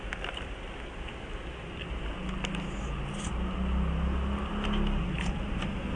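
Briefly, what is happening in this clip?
Cup noodles being eaten with chopsticks, with slurps, chewing and scattered small clicks.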